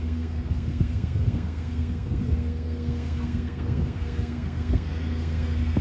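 JCB tracked excavator's diesel engine running steadily with a steady tone over it as the arm lifts and swings a loaded bucket, with a few short knocks. Wind on the microphone.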